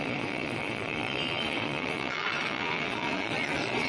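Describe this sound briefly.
A six-colour flexographic printing press with its die-cutting unit and conveyor running steadily: a continuous mechanical machine noise with a steady higher-pitched band, and louder surges a few times.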